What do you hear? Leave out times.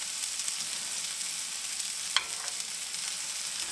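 Egg-and-onion mixture frying in a cast-iron skillet: a steady sizzling hiss with occasional clicks.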